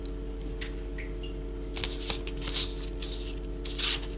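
Fingers scraping grated apple pieces across a paper plate: a few short papery scrapes, the loudest about two and four seconds in, over a steady low hum.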